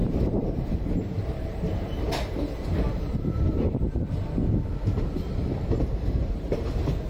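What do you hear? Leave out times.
Passenger train running out of the station, heard from the coach: a steady rumble of wheels on rail.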